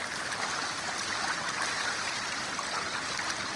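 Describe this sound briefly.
Steady rushing and splashing of water in a concrete trout raceway, where densely crowded trout thrash at the surface.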